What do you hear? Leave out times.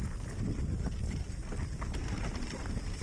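Wind buffeting the microphone of a camera on a mountain bike riding down a dirt trail, with the tyres rolling over dirt and fallen leaves.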